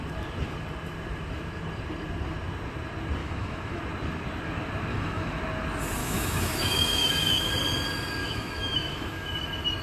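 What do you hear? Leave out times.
Indian Railways passenger coaches rolling slowly past along a platform with a steady low rumble.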